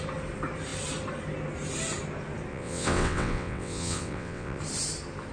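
Hand air pump being worked to inflate a plastic swim ring: a rhythmic hiss of air about once a second, with one louder stroke near the middle.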